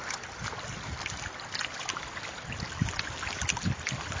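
Wind buffeting the microphone over small waves lapping at the shore, with a few stronger low gusts about three seconds in.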